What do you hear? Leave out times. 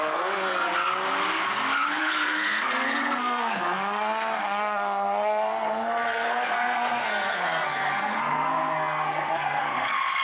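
Toyota AE86 Corolla drifting: its engine revs up and down over and over, while the tyres squeal and skid sideways on the tarmac.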